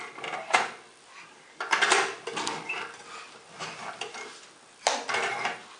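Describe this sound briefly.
Plastic toy tractor pushed along a hardwood floor, its wheels rolling and rattling with irregular clacks and knocks.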